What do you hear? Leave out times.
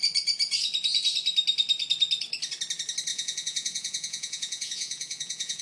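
Masked lovebird singing "ngekek".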